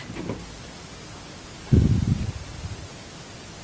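Handling noise as a handheld camera is moved over the wires: a sharp click just after the start, then a low thump about two seconds in that dies away over half a second, over faint steady hiss.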